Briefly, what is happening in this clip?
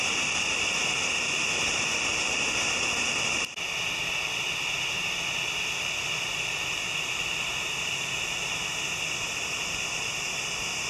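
Mountain stream and waterfall rushing through a steep rock gorge: a steady, loud roar.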